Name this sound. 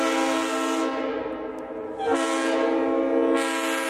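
train horn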